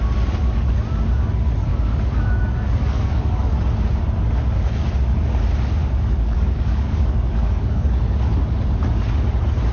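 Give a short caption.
Boat engines running at low no-wake speed, a steady deep rumble, with wind buffeting the microphone.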